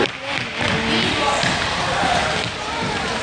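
Sharp, scattered knocks of a soccer ball being kicked and feet on a hardwood gym floor, echoing in the gym under faint shouts from the players.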